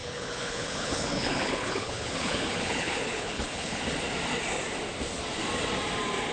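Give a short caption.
JR West 223 series 2000 electric multiple unit pulling into the platform: a motor whine that falls slowly in pitch as the train slows, over steady wheel and rail noise.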